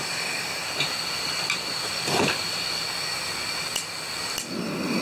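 Small gas-canister camp stove being lit: gas hissing from the opened valve, a few sharp lighter clicks, then the burner catching about four and a half seconds in and burning with a low rushing sound.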